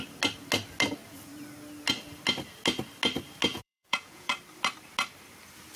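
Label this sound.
hammering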